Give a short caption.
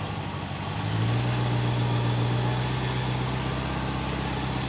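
Land Rover Discovery V8 engine revving up and down in short blips as the truck crawls over rocks.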